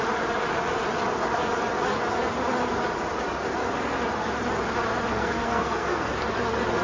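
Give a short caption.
Honeybees buzzing in a steady, continuous hum as many fly in and out of the hive entrance.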